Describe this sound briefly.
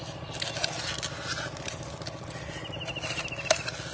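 Plastic tarp rustling and a few sharp knocks as small fish are picked from it by hand and dropped into a metal pot.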